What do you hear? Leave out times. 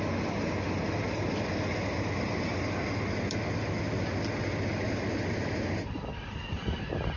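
DE10 diesel locomotive standing with its engine running, a steady low rumble.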